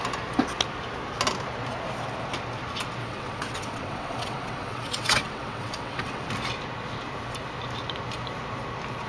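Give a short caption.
Scattered light clicks and rattles of small parts being handled: plastic wire connectors being fitted onto a monitor's circuit boards under its sheet-metal cover. A steady low hiss lies beneath.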